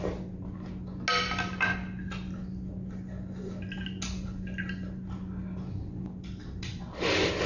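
Eating at a table: a metal spoon and chopsticks clink against a glass bowl of soup, two sharp ringing clinks about one and a half seconds in and lighter tinkles later, then loud slurping of broth from the spoon near the end. A steady low hum sits underneath.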